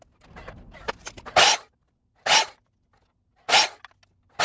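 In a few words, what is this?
miter saw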